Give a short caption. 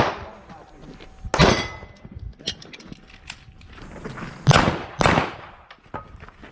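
Pistol shots fired in quick strings, with steel target plates ringing when hit.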